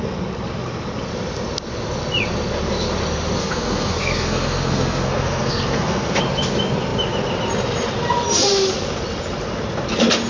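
Chopi blackbirds bathing in a can of water: a few short chirps, then two bursts of splashing and wing-flapping near the end, over a steady background hum.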